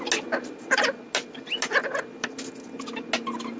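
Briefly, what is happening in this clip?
Chef's knife cutting broccoli florets on a plastic cutting board: irregular sharp taps of the blade striking the board, with a few short squeaks as the stems are sliced.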